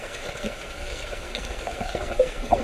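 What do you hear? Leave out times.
Water trickling and gurgling along a sailboat's hull, a steady wash with scattered light clicks and knocks.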